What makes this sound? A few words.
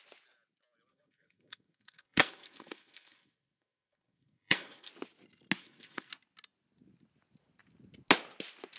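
rifle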